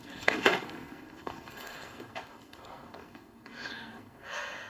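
Heavy breathing close to a phone microphone, with three breaths near the end. There is one sharp knock about half a second in, in a small room strewn with rubble.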